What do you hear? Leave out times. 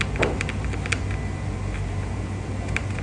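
Light, irregular clicks and taps of a pointed metal tool touching the pins and parts of a laptop motherboard, over a steady low hum.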